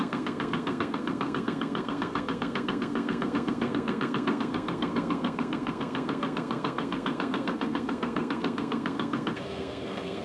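Diesel engine of a fishing cutter running with a rapid, even knocking beat. Near the end it gives way to a quieter, steadier engine hum.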